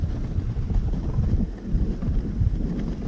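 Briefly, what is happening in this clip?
Wind rushing over the microphone mixed with the steady scrape and rumble of a sledge's metal runners sliding fast over packed snow.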